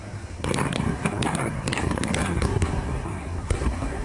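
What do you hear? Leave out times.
Aerial firework shells bursting: a series of loud bangs with rolling rumble between them.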